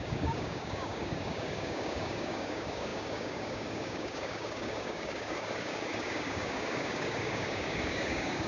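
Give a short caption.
Small waves breaking and washing up on a sandy beach, a steady rushing surf.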